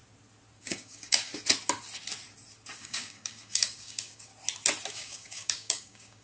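Plastic packaging of a set of embroidery needles being handled and worked open to get a needle out: a string of irregular small clicks and crackles, starting about half a second in.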